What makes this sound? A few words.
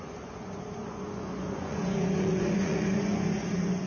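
motorcycle horn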